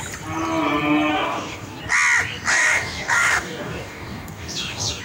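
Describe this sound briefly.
Crows cawing.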